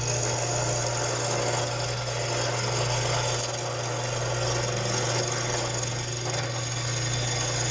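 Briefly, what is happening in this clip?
Delta wood lathe running with a steady motor hum.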